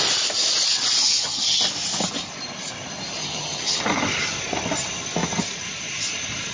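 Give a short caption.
Kp4 narrow-gauge steam locomotive moving off under steam.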